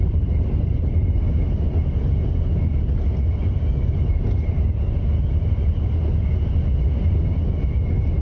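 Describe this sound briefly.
Coach bus driving at highway speed, heard from inside: a loud, steady low rumble of engine and road.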